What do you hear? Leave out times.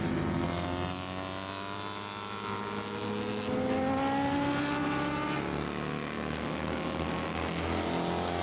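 Racing motorcycles at full throttle going past on the track, one after another, each engine note climbing in pitch and dropping back at each upshift.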